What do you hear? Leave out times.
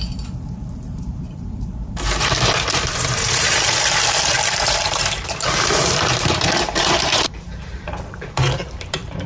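A knife strikes a wooden cutting board a few times while crab sticks are cut, and later there are a few sharp clinks.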